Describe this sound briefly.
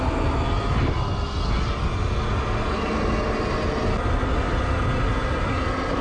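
Sur Ron X electric dirt bike riding at speed. The motor's whine slowly rises and falls in pitch with speed, over a steady rush of wind on the microphone and tyre noise from the gravel shoulder.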